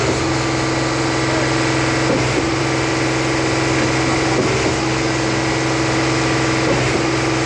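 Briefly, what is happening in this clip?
Diesel engine of a concrete line pump running steadily.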